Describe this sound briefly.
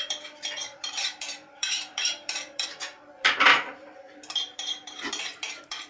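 A metal spoon scraping and tapping against a glass bowl and metal plates while garlic yogurt is spooned and spread over bread. It makes a busy run of quick clicks and scrapes, with two louder knocks.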